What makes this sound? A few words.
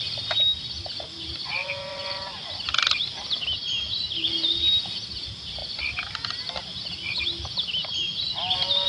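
frog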